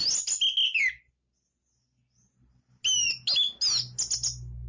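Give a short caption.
Orange-headed thrush (anis merah) singing loud, rapid phrases of sharp, gliding whistled notes in two bursts.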